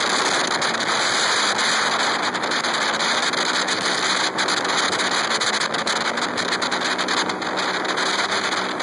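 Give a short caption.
Polaris RZR 900 XP side-by-side driven hard over sand dunes: its parallel-twin engine runs under load, pitch rising and falling with the throttle, beneath heavy wind noise on the microphone.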